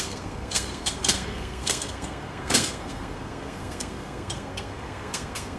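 Bowstring serving tool being passed by hand around a recurve bowstring on a jig, winding on serving thread: light, irregular clicks and ticks, with a louder click about two and a half seconds in and fewer clicks near the end.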